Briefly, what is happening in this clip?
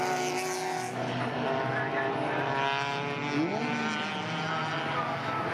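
Several classic racing cars' engines running hard together through a corner, their overlapping notes rising and falling with throttle and gear changes.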